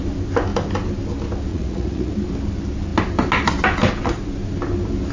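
Clicks and light knocks from handling a plastic-and-metal USB 3.0 drive enclosure and its cable: a couple of clicks about half a second in, then a quick cluster of sharper clicks and taps around three and a half seconds in, over a steady low hum.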